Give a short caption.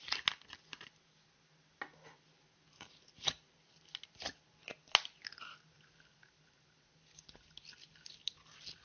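Sticky slime being squeezed and stretched by hand.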